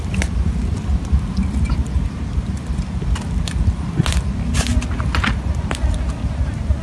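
Sparse light clicks and rustles of hands turning fish on a stick grill over embers, with one sharper click a little past halfway, over a faint low rumble.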